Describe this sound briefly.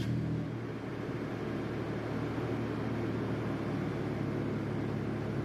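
Toyota FJ Cruiser's 4.0-litre V6 cold-started: after a single knock.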